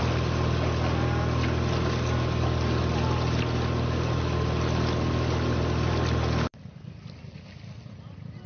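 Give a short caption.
Tour boat's engine running steadily under way, with water rushing along the hull.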